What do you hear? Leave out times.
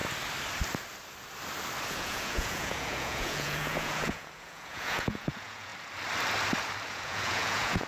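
Heavy rain and rushing water, a steady hiss that dips and swells again a few times, with scattered sharp knocks.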